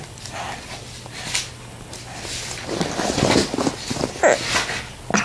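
Baby making short grunts, breaths and small vocal sounds close to the microphone, starting about two and a half seconds in, with a couple of soft clicks.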